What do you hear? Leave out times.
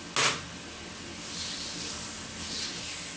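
Handling noises as a Denman-style hairbrush and fingers work through wet curly hair.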